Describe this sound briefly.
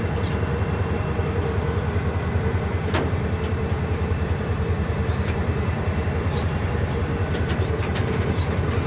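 Karachi Circular Railway train pulling out of the station, heard from on board: a steady rumble of the running train with a constant hum, and wheels clicking over rail joints.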